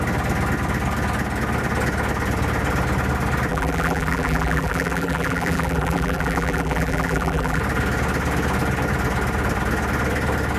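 A 4DR30 inboard diesel engine of a fishing bangka idling steadily.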